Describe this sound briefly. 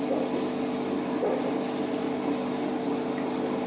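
Aquarium pump running with a steady hum over continuous water bubbling and splashing, with a few faint pops scattered through.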